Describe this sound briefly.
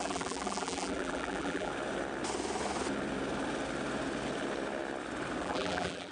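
Helicopter's rotor and turbine engine running loudly as it comes down onto a ship's deck and tips over in a crash.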